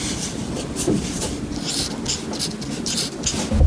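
Dry-erase marker writing on a whiteboard: a run of faint, short strokes one after another. A low thump near the end.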